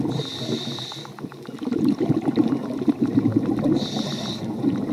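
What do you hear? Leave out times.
Scuba diver breathing through a regulator underwater.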